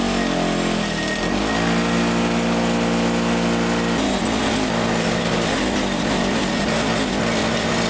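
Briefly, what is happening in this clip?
Bench-mounted wire wheel running while a rusty steel motorcycle kickstand is pressed against it to strip the rust; the motor's hum dips in pitch now and then as the part loads the wheel.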